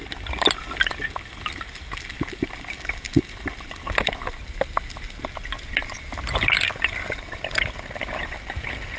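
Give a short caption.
Muffled underwater noise heard through a GoPro's waterproof housing: a steady hiss, broken by scattered sharp knocks and clicks, mostly in the latter half.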